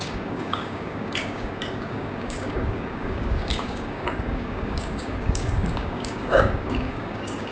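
A person eating with her fingers, chewing softly close to a lapel microphone, with scattered small clicks and one louder short sound about six seconds in.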